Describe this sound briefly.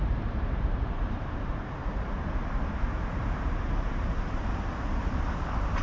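Steady low rumble of vehicle traffic.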